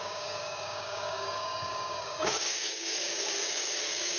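Electric sheep-shearing handpiece, driven by an overhead electric motor through a down-tube, running with a steady mechanical whine. About halfway through, the sound jumps suddenly to a louder, hissing buzz that holds.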